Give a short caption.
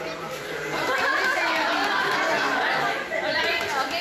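Chatter of a group of adults and children, several voices talking over one another in a large room.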